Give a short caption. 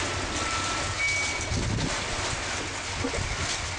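Wind buffeting the microphone in uneven gusts over the rush of choppy water.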